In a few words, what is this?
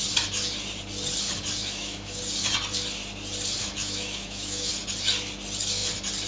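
knife sharpening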